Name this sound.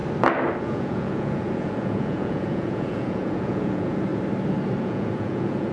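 background hum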